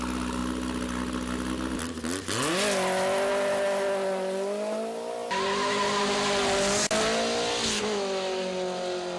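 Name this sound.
car engine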